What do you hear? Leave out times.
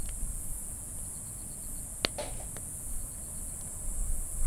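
Outdoor ambience.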